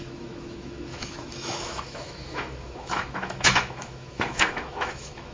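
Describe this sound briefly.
Handling knocks from a notebook computer's casing as it is moved about.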